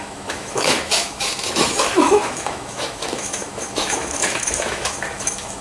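Two cats fighting on a padded office chair. A low growl fades out in the first half-second, then comes a flurry of scuffling, thumps and claws scratching on the chair, with a short cry about two seconds in.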